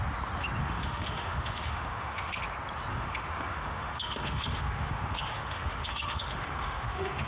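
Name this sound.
tennis ball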